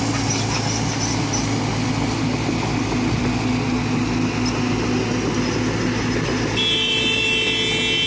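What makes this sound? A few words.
truck engine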